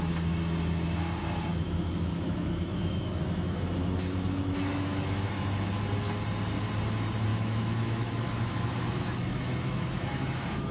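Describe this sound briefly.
Montex automatic industrial sewing unit running while it stitches knitted mesh filter fabric: a loud, steady mechanical hum with occasional sharp clicks.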